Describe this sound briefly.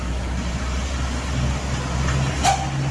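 Heavy diesel trucks running in slow traffic.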